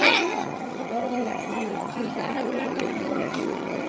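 Many people talking at once, with a child's high-pitched call standing out just after the start.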